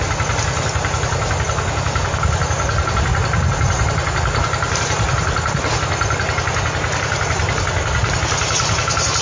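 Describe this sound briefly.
An engine running steadily at idle, an even drone that does not change speed.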